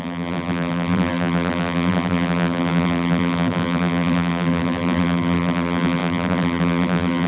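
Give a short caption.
Rapids rushing over rocks, a loud steady rush of water.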